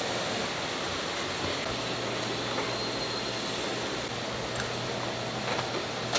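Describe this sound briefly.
Restaurant kitchen background: a steady ventilation hum and rush.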